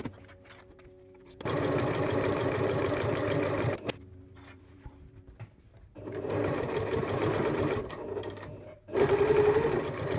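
A sewing machine stitches a seam through fabric, running in several spurts of a few seconds with short pauses between them.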